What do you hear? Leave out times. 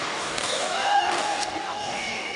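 Badminton rally: a series of sharp racket hits on the shuttlecock, with short high squeaks of shoes on the court floor in between.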